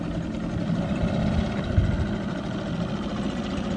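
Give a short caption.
Small outboard motor on a jon boat running steadily at low speed.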